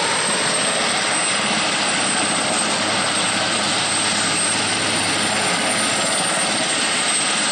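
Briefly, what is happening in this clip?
Eurocopter AS532 Cougar twin-turboshaft helicopter running on the ground with its rotors turning: a steady, loud rush of engine and rotor noise with a thin, high turbine whine held on top.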